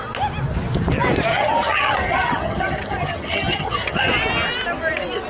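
A baseball bat hitting a pitched ball with one sharp crack about a third of a second in, followed by spectators and players shouting and calling out.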